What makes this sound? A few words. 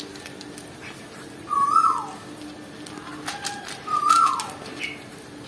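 whistle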